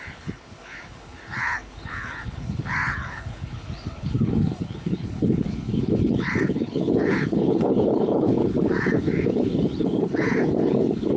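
Crows cawing repeatedly in short calls, over the low rumble of an approaching electric locomotive and loaded freight train that sets in about four seconds in and grows louder.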